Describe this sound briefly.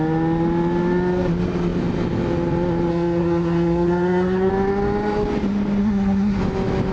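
Yamaha XJ6's inline-four engine running while riding.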